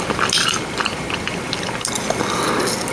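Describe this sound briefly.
Close-miked chewing and biting of rotisserie chicken: a stream of irregular wet mouth clicks, smacks and crunches.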